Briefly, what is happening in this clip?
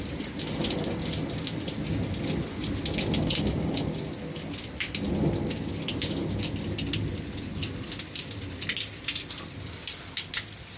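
Heavy rain falling.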